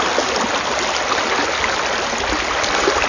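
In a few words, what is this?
river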